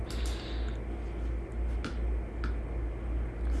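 Two faint computer mouse clicks about half a second apart, over a low steady hum.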